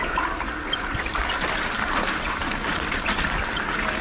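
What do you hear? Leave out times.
Mountain bike rolling down a dirt singletrack: steady tyre noise with frequent small rattles and knocks from the bike over bumps and roots.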